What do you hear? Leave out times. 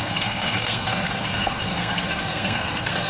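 Chicken pieces sizzling steadily as they deep-fry in hot oil in a saucepan, with a dense crackle.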